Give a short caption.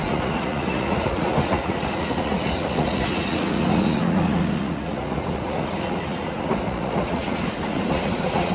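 Diesel locomotive hauling a passenger train, its engine running steadily as it approaches.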